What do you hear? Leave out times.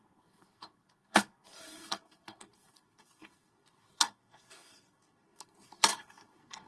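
Sliding-blade paper trimmer cutting card: sharp plastic clicks and knocks from the cutting head.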